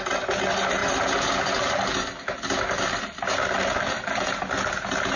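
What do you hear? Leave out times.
About 1,300 dirty 9mm brass casings pouring from a plastic bag into the drum of a Frankford Arsenal rotary tumbler.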